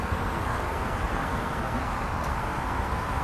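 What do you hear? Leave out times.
Steady outdoor ambience: an even rushing hiss over a low, unsteady rumble, with no single event standing out.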